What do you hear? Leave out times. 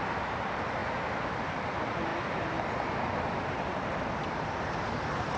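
Steady city street traffic noise from cars passing.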